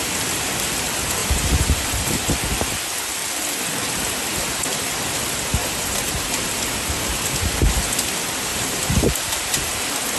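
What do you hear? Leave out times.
Steady rain falling on trees and foliage, an even hiss throughout. Gusts of wind now and then add short low buffets.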